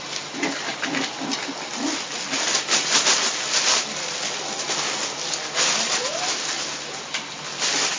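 Young Bichon Frise puppies making small grunts and squeaks, with a short rising whimper about three quarters of the way through. From about one and a half seconds in, quick scuffling and crinkling of paws scrambling over a puppy pad joins them.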